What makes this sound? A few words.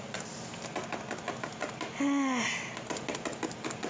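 toy figure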